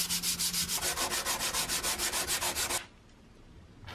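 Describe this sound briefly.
Sandpaper rubbed in quick, even back-and-forth strokes, in three long runs with short breaks between them. A single sharp knock.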